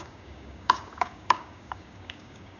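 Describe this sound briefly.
Metal spoon stirring thick mango pulp in a bowl: a wet swishing, with sharp clicks at irregular intervals where the spoon knocks against the bowl, several of them loud.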